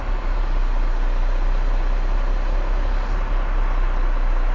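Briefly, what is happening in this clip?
Truck running at road speed, heard from inside the cab: a steady low engine rumble under an even wash of road and wind noise.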